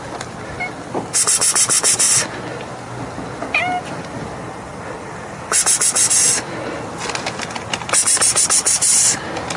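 A person calling a cat with three quick bursts of "pss-pss-pss", each about a second long, and a tabby cat giving a soft, short meow about four seconds in.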